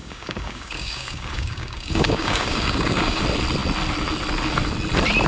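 Mountain bike running over a dirt trail: tyre rumble with clicks, rattles and creaks from the bike, and wind on the microphone, louder from about one and a half seconds in.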